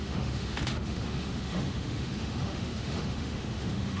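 Heavy rain falling on a car's roof and windshield, heard from inside the cabin: a steady dense hiss with a few sharper hits, cutting off suddenly near the end.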